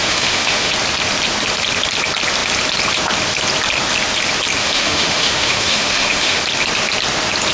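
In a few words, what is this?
cat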